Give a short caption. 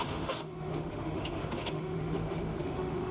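NT18K mini excavator's engine running steadily as it works its boom and bucket, with scattered sharp cracks and knocks of wood and sheet metal being pulled apart.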